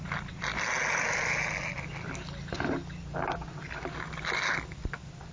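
Rustling and scraping from someone moving through bankside ferns and grass. There is a longer rushing scrape about half a second in, then several short rustles.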